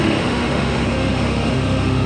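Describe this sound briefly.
Motorcycle engine running steadily while riding up a dirt track, heard from the rider's seat with a constant rush of wind and road noise over it.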